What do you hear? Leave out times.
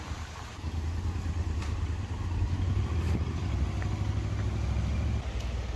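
Outdoor street noise made up of a loud low rumble of wind buffeting the microphone, mixed with passing road traffic.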